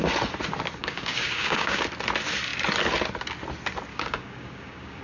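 Packet of black glutinous rice crinkling and rustling as rice is scooped out of it a cupful at a time, stopping about four seconds in.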